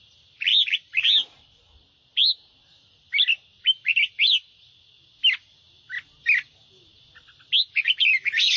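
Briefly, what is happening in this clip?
Red-whiskered bulbuls giving rapid scolding 'ché' chatter calls in quick runs of short, sharp notes, with a few harsh, noisy bursts among them.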